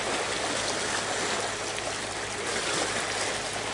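Sea waves washing ashore, a steady rushing noise, with a faint low hum underneath.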